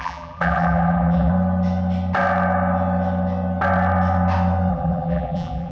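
A large temple gong struck three times, about a second and a half apart, each stroke ringing on over the last, with a low hum that pulses.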